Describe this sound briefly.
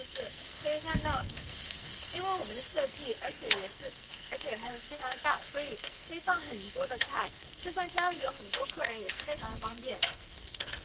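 Sliced bell peppers and carrots sizzling on a hot plancha's flat steel cooking plate. They are stirred and turned with two metal spatulas, which scrape and click against the plate again and again.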